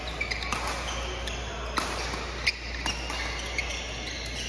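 Badminton rackets striking a shuttlecock in a fast doubles rally: several sharp hits less than a second apart, with short squeaks of court shoes in between. A steady low hum runs underneath.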